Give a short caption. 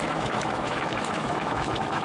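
Chicken and tamarind broth at a rolling boil in a stainless steel stockpot: a steady, dense crackle of popping bubbles.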